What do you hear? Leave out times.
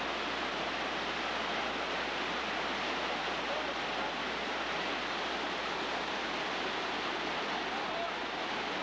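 Waterfall: water pouring over rock ledges and churning below, a steady, unbroken rushing sound.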